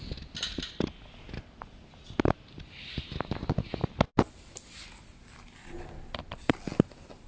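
Scattered light clicks and taps at irregular intervals, handling noise from a hand touching a children's bicycle's rear tyre and frame, with a brief dropout about halfway through.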